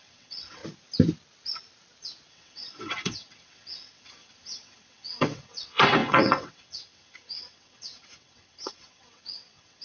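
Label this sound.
bird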